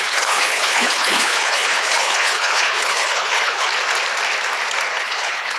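Audience applauding, a steady patter of clapping that slowly dies down toward the end.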